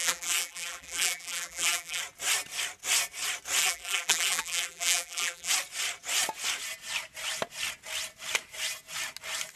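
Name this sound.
hand saw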